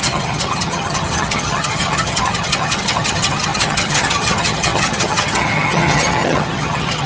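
Chain link fence machine running, a steady mechanical clatter with many rapid clicks as the zigzag wire is fed through. Near the end comes a louder stroke of the machine with a brief ringing tone.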